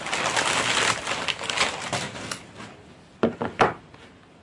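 Thin plastic shopping bag rustling and crinkling as it is grabbed and rummaged through, then two short knocks about three and a half seconds in as paperback manga volumes are handled.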